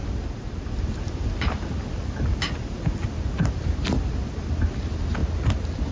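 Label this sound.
cat toy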